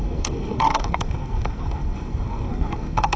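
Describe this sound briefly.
Light wind rumble and small waves lapping against a kayak's hull, with scattered sharp clicks and taps.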